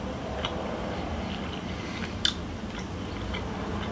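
A man chewing a mouthful of soft canned herring in sauce with his mouth closed: faint, wet, soft clicks, with one sharper click about two and a half seconds in.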